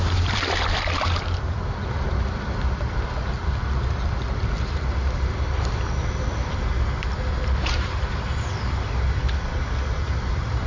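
A bass released back into a pond, landing with a brief splash about half a second in, over a steady low rumble; a couple of sharp clicks follow later.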